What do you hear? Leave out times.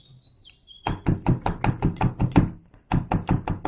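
Kitchen knife chopping chili peppers and garlic on a plastic cutting board, in several bursts of fast strokes.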